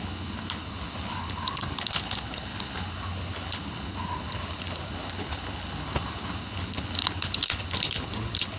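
Scissors snipping through a Pokémon booster pack's crinkly foil wrapper, and the wrapper crackling as it is handled. The sound is a scatter of sharp clicks and crackles, bunched about one and a half seconds in and again near the end.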